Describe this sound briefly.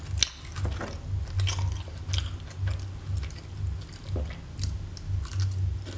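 Close-miked eating of seafood: steady wet chewing and mouth clicks.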